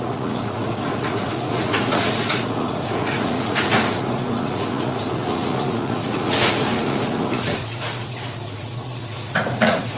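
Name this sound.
plastic bag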